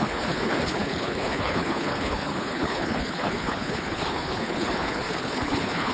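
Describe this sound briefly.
Steady rushing of a nearby stream.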